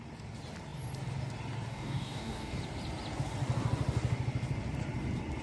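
A motor vehicle's engine running close by over general street noise, with a low pulsing hum that is loudest a little past the middle.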